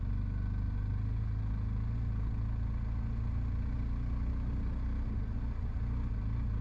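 BMW R1250 GS Adventure's boxer-twin engine running steadily at low revs, without revving.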